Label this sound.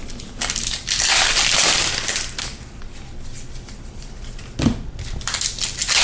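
card pack wrapper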